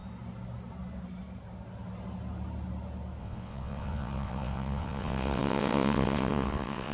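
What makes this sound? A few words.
fire truck siren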